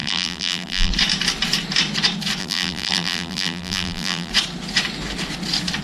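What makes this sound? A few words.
thread insert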